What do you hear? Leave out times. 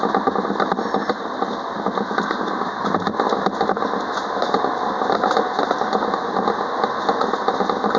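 Alstom Citadis Dualis tram-train running on the line, heard from the driving cab: a steady mechanical hum of traction gear and wheels on rail.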